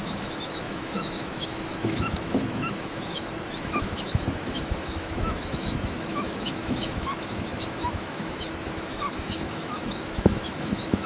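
Chinese painted quail (button quail) chicks peeping almost without pause, a stream of short, thin, high-pitched peeps several a second, with a few soft rustles in the straw.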